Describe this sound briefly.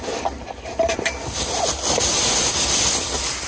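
Scattered knocks, taps and clinks of camp cooking gear being handled: a plate, and a folding wooden cutting board being opened and set down on a table.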